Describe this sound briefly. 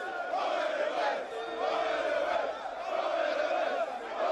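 Large crowd shouting and chanting.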